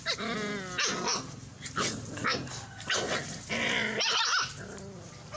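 Puppies play-fighting, with growls, yaps and wavering whines, and a louder high-pitched cry about three and a half seconds in.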